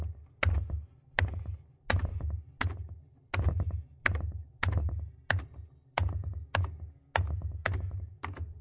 210915 0033 retrokeys ОрельБК-08 ZX
Vintage keyboard "Орель БК-08" (ZXspectrum replica). Recorder - DR100mk3